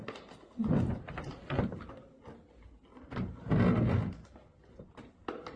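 Irregular knocks and bangs, with two louder bangs about a second in and around four seconds in.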